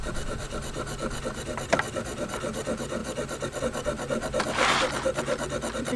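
A knife blade scraping the coating off a scratch-off card in quick repeated strokes, a steady rasping.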